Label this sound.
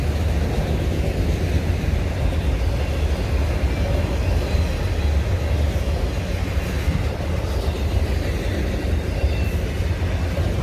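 freight train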